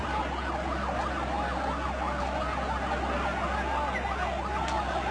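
Emergency vehicle siren sounding in a fast rising-and-falling yelp throughout, over the noise of a crowd and a steady low rumble.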